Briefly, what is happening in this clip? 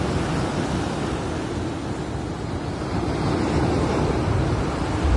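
Rough sea surf breaking and washing up a pebble beach in a continuous rush of foam.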